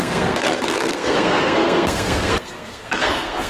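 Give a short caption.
Aerial fireworks shells bursting overhead: a loud, rapid, nearly continuous barrage of bangs and crackling.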